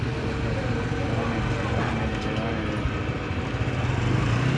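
Small commuter motorcycle's engine running at low speed as the bike rides slowly up, getting louder near the end as it comes close.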